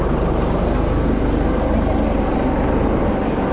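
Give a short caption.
Coast Guard MH-65 Dolphin rescue helicopter running close by: a loud, steady rotor and turbine noise.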